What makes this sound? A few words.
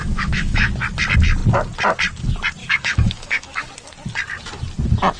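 duck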